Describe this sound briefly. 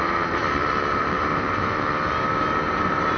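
Honda Supra GT-R 150 motorcycle engine accelerating hard from a standing start.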